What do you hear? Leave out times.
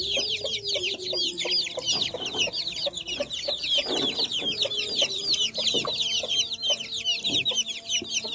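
A brood of chicks peeping in a dense, continuous high chatter as they feed, with lower clucking from the mother hen coming and going underneath.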